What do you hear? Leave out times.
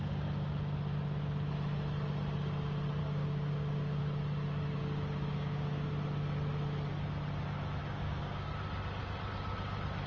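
Big-rig diesel engine idling steadily, a loud, even low hum.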